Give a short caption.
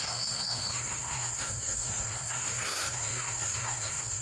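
Crickets chirping in runs of quick, evenly spaced pulses that stop and start again, over a steady high-pitched insect trill.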